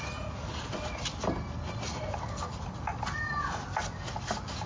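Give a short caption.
Scattered light metal clicks and taps as engine-mounting bolts are fitted by hand into a steel lawn mower deck, with a few faint bird calls in the background.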